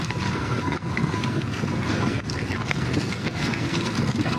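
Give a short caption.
Mountain bike being ridden over a rough trail: a steady rumble of tyre noise and rattling, with wind noise on the microphone.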